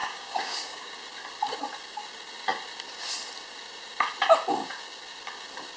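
Scattered short rustles and light clicks, a few small handling noises, with the loudest cluster about four and a half seconds in.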